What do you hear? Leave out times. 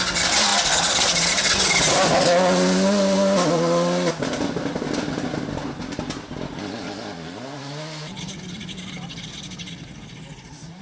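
VW Polo GTI R5 rally car's turbocharged four-cylinder engine revving hard, climbing and dropping again and again as it shifts through the gears, heard from inside the cockpit.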